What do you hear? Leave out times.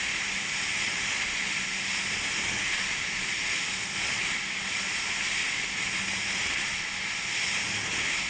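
Motorboat running at speed through chop: a steady rush of water and spray along the hull, with wind on the microphone, over a steady low engine drone.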